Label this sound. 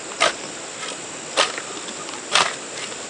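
knocks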